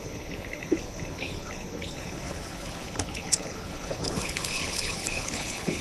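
Steady low outdoor rumble, like wind and water around a moored boat, with scattered small clicks from handling fishing line and a spinning reel.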